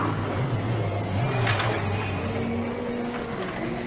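Small electric motors of 1/24 scale slot cars whirring steadily as they lap the track, with a single sharp click about one and a half seconds in.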